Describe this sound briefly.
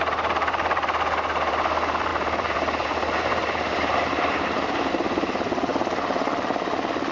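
JASDF UH-60J rescue helicopter flying past, its main rotor and twin turboshaft engines running steadily.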